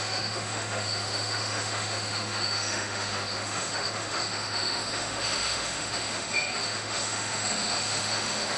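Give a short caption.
Crawler bulldozer pushing rock and earth: its diesel engine runs under load while the steel tracks squeal and clank.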